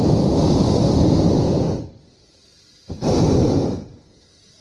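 Hot air balloon's propane burner firing in two blasts: a roar of about two seconds, then a shorter one of under a second about three seconds in.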